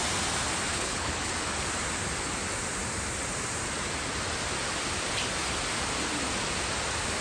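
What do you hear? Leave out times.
Steady, unbroken rush of water pouring over a dam waterfall.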